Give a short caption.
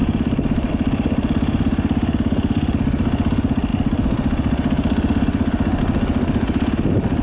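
KTM 250 EXC two-stroke enduro motorcycle engine running under way on a dirt trail, holding a fairly steady note with little change in pitch.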